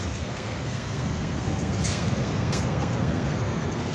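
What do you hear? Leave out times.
Wind buffeting the microphone in a steady, rumbling rush that swells and eases, with surf from the nearby sea mixed in.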